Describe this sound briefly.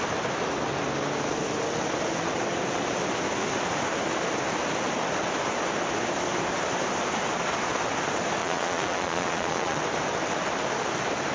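Motorcycle on the move, with heavy wind rush over the microphone. The engine sounds faintly underneath, its note rising several times as it pulls through the gears.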